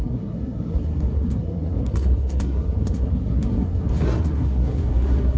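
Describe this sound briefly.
Cabin noise inside an Embraer 190 airliner landing: a steady low rumble of its turbofan engines and airflow, and of the wheels on the runway after touchdown.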